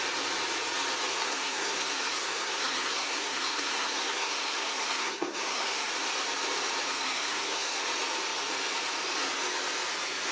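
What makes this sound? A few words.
spirit box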